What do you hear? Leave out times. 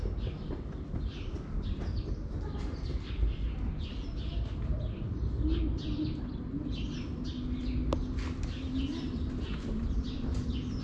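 Small songbirds chirping and twittering, many short high calls overlapping throughout, over a low rumbling noise.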